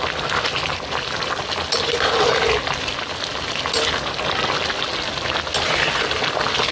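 Pulao rice and water bubbling in a karahi as it comes to the boil, stirred with a spoon that knocks against the pan a few times with sharp clicks.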